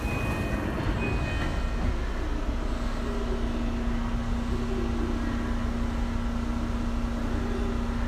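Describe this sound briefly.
Tokyu 2020 series electric train coming to a stop at a station.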